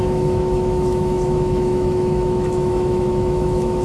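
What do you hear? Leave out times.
Steady drone inside the cabin of an Airbus A320-232: a low rumble with a few constant humming tones over it, unchanging throughout.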